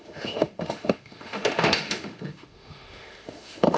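Scattered knocks, clicks and shuffling of someone moving along a car and reaching down into the driver's footwell, with a denser clatter about two seconds in and a sharper knock near the end.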